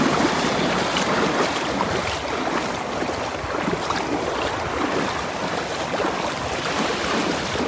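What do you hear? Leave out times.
Small Gulf of Mexico waves lapping and washing at the shoreline, with a light breeze on the microphone.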